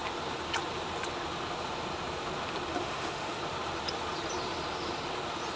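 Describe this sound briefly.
A bamboo-framed lift net being raised from shallow water.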